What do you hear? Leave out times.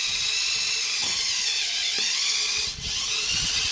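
Hand-held electric drill running, its bit boring into the rubber of a car tire.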